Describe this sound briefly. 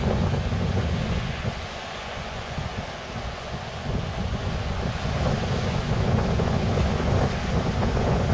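Ocean surf breaking over rock ledges with a continuous hiss of white water, and wind buffeting the microphone with a low rumble.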